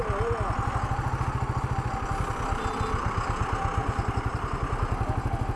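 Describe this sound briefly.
Royal Enfield Meteor 350's single-cylinder engine ticking over at walking pace with a steady, even thump. Crowd voices chatter around it.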